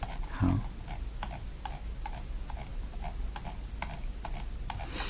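A string of light clicks, about three or four a second and a little uneven, typical of a computer mouse's scroll wheel being turned through a document.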